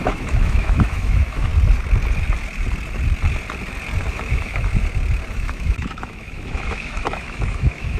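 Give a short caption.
Wind buffeting the microphone over the rumble of an electric mountain bike riding a rough trail, with scattered knocks and rattles from the bike.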